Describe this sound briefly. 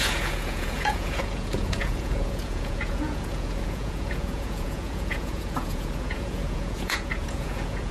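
Beaten egg sizzling in a hot frying pan on high heat while being stirred quickly with chopsticks, with many quick clicks and scrapes against the pan.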